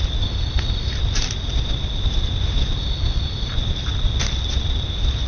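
Steady high-pitched insect trill, with a second, higher trill coming and going, over a faint hiss. A few sharp crackles of dry leaf litter, the loudest about a second in and again about four seconds in, as a crab-eating fox noses about in the leaves.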